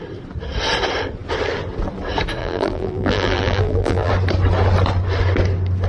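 Footsteps scuffing and crunching on dry dirt and wooden steps while climbing a hillside, in short irregular scrapes with a few sharp clicks. A low steady hum comes in about halfway through.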